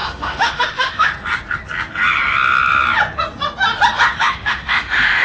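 People laughing in quick, repeated bursts, with a longer drawn-out laugh about two and a half seconds in; the sound cuts off abruptly near the end.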